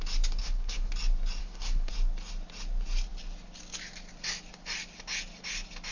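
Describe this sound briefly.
Abrasive sheet rubbed back and forth over a leather edge by hand.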